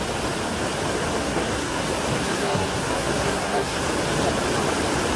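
Rushing water of a small mountain-stream cascade tumbling over rocks into a pool close to the microphone: a loud, steady rush.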